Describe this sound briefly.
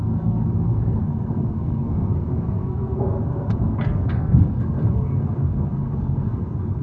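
Car driving slowly through city traffic, heard from inside the cabin: a steady low rumble of engine and tyres.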